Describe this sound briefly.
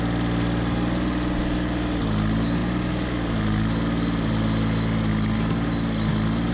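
Case 235 compact tractor's diesel engine running steadily under way.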